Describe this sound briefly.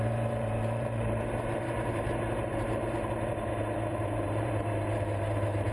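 Motorcycle engine running under way, heard on board the moving bike over wind noise.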